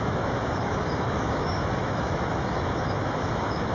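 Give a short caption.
Steady background hiss.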